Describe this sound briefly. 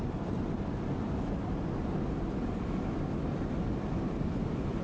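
Steady road and engine noise heard inside the cabin of a car driving along a highway.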